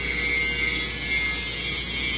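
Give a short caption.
Angle grinder grinding steel, a steady harsh grinding noise over the motor's whine.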